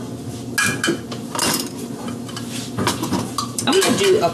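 Kitchen utensils and dishes clinking and clattering as they are handled: a couple of sharp clinks about a half and one and a half seconds in, then a busier run of clinks near the end.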